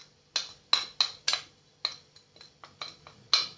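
Wooden spatula knocking and scraping against a bowl to push grated pumpkin out into a steel cooking pot: about eight sharp, irregular knocks.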